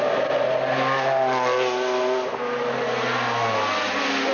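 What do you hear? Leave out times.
GT race cars driving past one after another on a public road, engines revving. Their pitch repeatedly climbs as they accelerate through the gears and drops away as they go by.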